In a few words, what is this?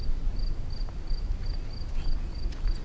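cricket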